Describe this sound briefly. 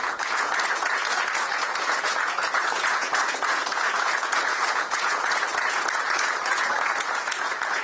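A crowd applauding.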